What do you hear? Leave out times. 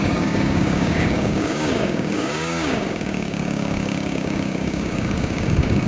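Model airplane engine running steadily.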